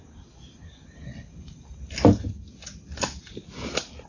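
Light wooden knocking and clatter from a frame of thin eucalyptus sticks being handled and lifted: half a dozen short, sharp knocks from about halfway in, the first the loudest.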